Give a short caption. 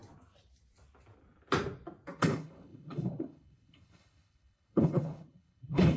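Grips and fittings on copper gas pipework being handled.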